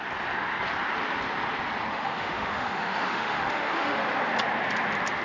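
Steady traffic noise from cars passing on a highway bridge, a rushing tyre hiss that swells slightly midway, with a few light clicks near the end.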